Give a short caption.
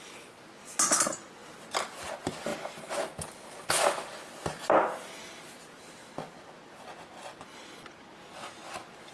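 Metal clicks, scrapes and knocks of an old Zephyr electric drill's gear housing being worked loose and taken apart by hand, exposing its oily gears.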